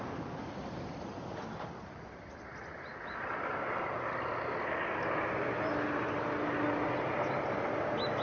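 Distant heavy vehicle engines running, a steady rumble that grows louder about two and a half seconds in, with a few short high chirps near the end.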